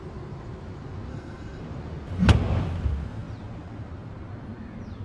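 A single loud thud or bang about two seconds in, with a deep thump that dies away within half a second, over a steady low background hiss.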